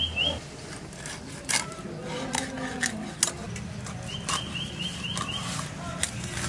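A hilsa being cut into steaks on a boti, an upright curved blade: scraping through scales and flesh, with a few sharp knocks and clicks as the blade bites. A small bird chirps in two quick runs of short rising notes, at the start and again about halfway through.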